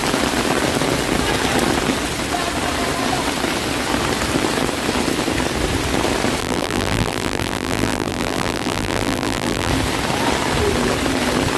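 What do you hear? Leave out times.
Heavy rain falling steadily, a dense even hiss of water.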